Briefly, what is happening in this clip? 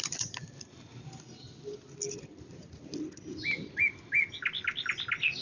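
Plastic snack wrappers crinkle and crackle as hands handle them.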